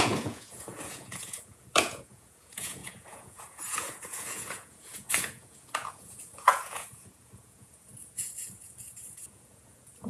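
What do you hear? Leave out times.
A sheet of paper rustling and crinkling as it is pulled off a roll and spread out on a worktable, with scattered taps and clicks of small craft jars and tools.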